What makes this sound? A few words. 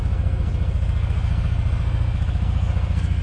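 scooter engine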